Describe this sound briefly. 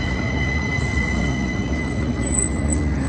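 Tacoma Link light rail streetcar running.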